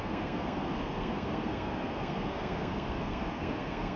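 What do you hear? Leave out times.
A steady rushing noise of fast-flowing river water, with wind buffeting the microphone.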